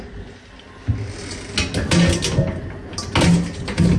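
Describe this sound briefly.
Kitchen tap running into a stainless steel sink over a pile of oranges.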